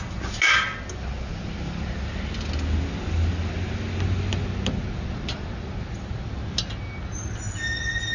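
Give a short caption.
Wrench and steel brake parts clanking.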